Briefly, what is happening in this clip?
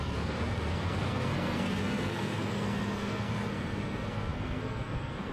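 Sutphen Monarch fire engine driving past with its diesel engine running and tyre noise.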